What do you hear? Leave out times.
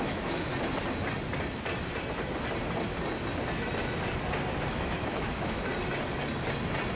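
Freight locomotive's Leslie three-chime air horn blowing the grade-crossing signal.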